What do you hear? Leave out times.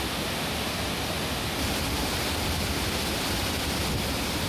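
Waterfall.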